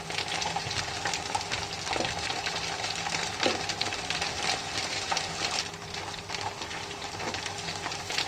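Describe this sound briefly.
Steady frying sizzle with fine crackling, like chicken nuggets frying in hot oil.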